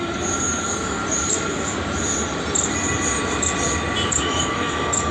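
WAP-4 electric locomotive and passenger train approaching: a low, steady rumble with a faint steady whine, while short high chirps sound again and again over it.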